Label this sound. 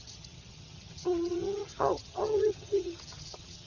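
voice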